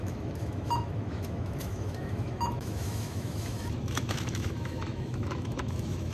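Two short beeps from a supermarket self-checkout scanner, one about a second in and one near three seconds in. Then crinkly rustling as groceries in plastic packaging go into a woven reusable shopping bag.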